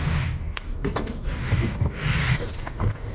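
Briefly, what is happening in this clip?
Scattered light knocks, clicks and scuffs of footsteps on asphalt, with a couple of brief rushes of noise.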